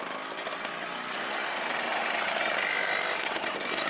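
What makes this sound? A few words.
motorcycle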